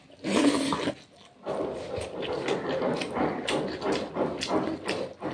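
Close-up wet chewing and lip-smacking of a mouthful of rice and curry eaten by hand, in a steady run of about three smacks a second from about one and a half seconds in, after a short louder mouth sound about half a second in.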